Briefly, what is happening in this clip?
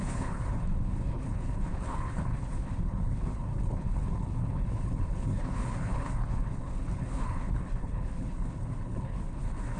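Steady low road and engine rumble of a moving car heard from inside the cabin.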